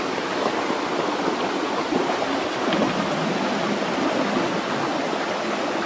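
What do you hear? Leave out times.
Shallow rocky mountain stream rushing steadily over stones, with a few faint splashes and knocks from footsteps wading in the water.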